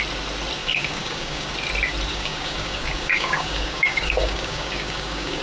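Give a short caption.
Courgette pieces frying in hot oil in a pan: faint crackling with scattered small pops.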